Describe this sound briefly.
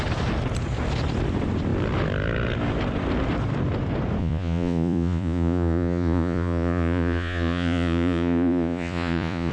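Motocross bike engine heard from on board, revving hard and falling back over and over as the rider accelerates, shifts and brakes around the dirt track.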